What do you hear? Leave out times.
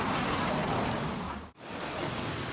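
Steady rushing background noise, like outdoor ambience, with no clear voice or tune.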